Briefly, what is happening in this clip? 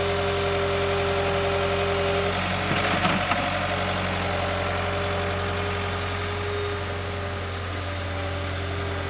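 Caterpillar skid steer loader's diesel engine running steadily, with a whine over it that shifts in pitch now and then.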